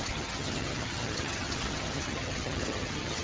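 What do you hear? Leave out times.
Heavy rain pouring steadily onto a street and pavement.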